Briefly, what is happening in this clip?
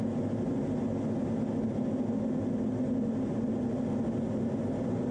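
Steady, loud drone heard inside an A-10 Thunderbolt II's cockpit in flight: its twin TF34 turbofan engines and the airflow over the canopy, with a faint steady whine above the low rumble.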